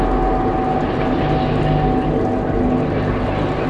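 Low, steady droning sound with a few held tones, one faint and higher than the rest, and no breaks or hits.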